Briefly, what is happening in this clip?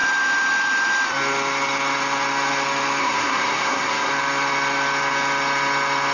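Sandblasting a rusty steel knife blade in a blast cabinet: a loud, steady hiss of air and abrasive from the blast gun over the even hum of a motor.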